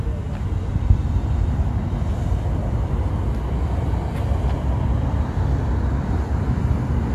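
Steady low rumble of outdoor ambient noise, with one short click about a second in.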